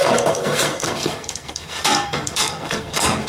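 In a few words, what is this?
tin snips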